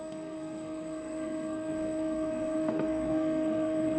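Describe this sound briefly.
Aristo-Craft E8/E9 large-scale model diesel locomotives running on track.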